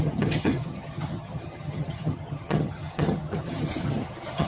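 Scattered light clicks and knocks, about eight at irregular intervals, from a metal sliding-door frame being fitted together and screwed by hand with a screwdriver.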